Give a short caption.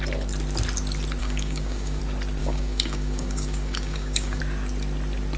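People eating with their hands: soft chewing, lip smacks and small wet clicks of fingers working fish and fufu in pepper soup, over a steady low hum.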